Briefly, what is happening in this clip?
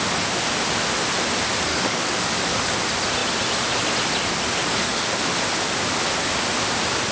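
Tall waterfall pouring into its plunge pool: a steady, even rush of falling water.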